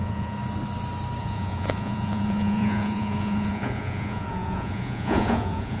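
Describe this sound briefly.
Tow truck engine idling steadily.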